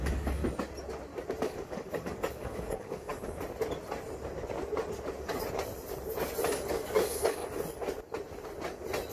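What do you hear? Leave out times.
Diesel train running along the track: a steady rumble with a low engine hum, and the wheels clacking over the rail joints.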